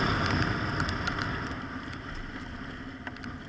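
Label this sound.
motorcycle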